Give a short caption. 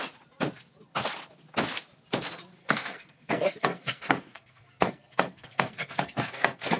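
Hammer blows demolishing a plastered concrete wall.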